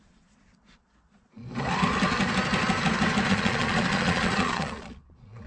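Sailrite Ultrafeed walking-foot sewing machine stitching heavy canvas in one run of about three and a half seconds. It starts about one and a half seconds in, speeds up, then slows to a stop.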